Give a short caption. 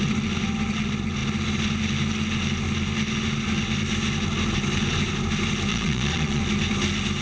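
Motorcycle engine running steadily at highway cruising speed, heard from on board the bike, with a constant rush of wind and road noise over it.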